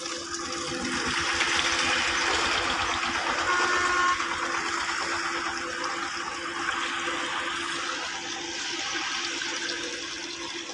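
Water gushing from a pipe into a shallow concrete tank, a steady rushing splash, with a steady low hum underneath.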